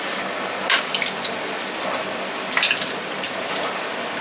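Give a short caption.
Kitchen clatter: scattered clinks and knocks of dishes and utensils being handled.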